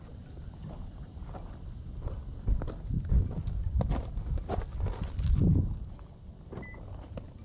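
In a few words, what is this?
footsteps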